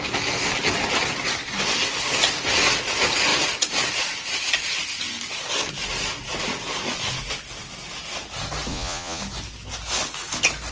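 Soft rustling and rubbing of a paper napkin as it is crumpled and wiped over the face and hands.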